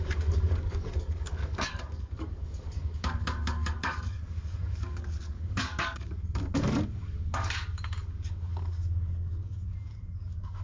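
A metal paint tin being opened and handled: its lid is levered off and set down, giving a series of metallic clicks, clinks and knocks, the loudest about six to seven seconds in, over a steady low rumble.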